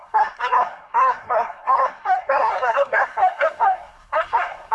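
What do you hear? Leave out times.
A pack of boar-hunting dogs baying in the scrub.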